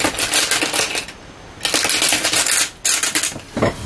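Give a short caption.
Hands rummaging through desk things in search of a pen.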